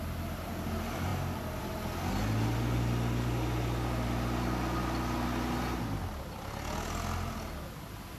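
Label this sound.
forklift engine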